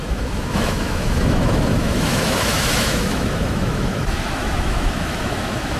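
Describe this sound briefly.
Sea waves washing up over a stone slipway and rocks.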